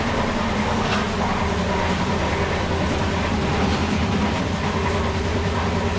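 Indian Railways passenger coach running along the track, heard from inside the coach: a steady loud rumble of wheels on rails with a few faint clicks.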